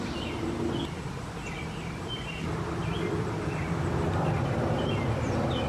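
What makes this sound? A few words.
airplane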